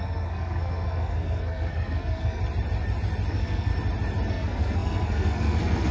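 GMU-30SR diesel-electric locomotive approaching slowly, its engine running with a steady low drone that grows gradually louder as it nears.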